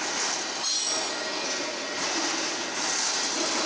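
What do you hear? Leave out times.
A Union Pacific freight train's autorack cars rolling past on the rails with a steady rumble and rattle.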